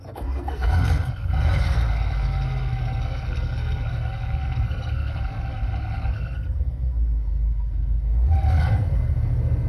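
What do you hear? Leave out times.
1972 Dodge van engine cold-started.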